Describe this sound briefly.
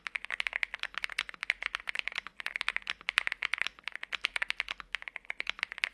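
Steady fast typing on a Zoom 75 mechanical keyboard fitted with KTT Hyacinth linear switches and XDA-profile PBT keycaps: a dense run of keystrokes.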